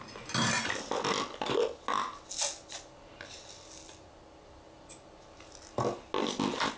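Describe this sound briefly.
Metal measuring spoon clinking and scraping against a small stainless steel bowl while a soy-based dipping sauce is mixed.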